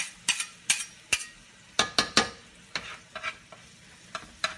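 Cooking utensils scraping and knocking against a frying pan in irregular strokes, a few a second, as thinly sliced steak is stirred and chopped apart in the pan, with a faint sizzle of frying meat underneath.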